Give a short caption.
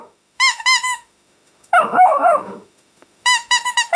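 A plush squeaky toy squeaking in short quick runs, with a small dog barking and growling between the squeaks during play.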